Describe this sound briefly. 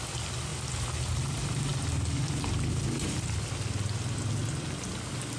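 Cornstarch-dredged chicken pieces deep-frying in hot oil in a stainless steel pot: a steady, rain-like sizzle with small crackling pops as the freshly added pieces go through their first fry. A low hum runs underneath.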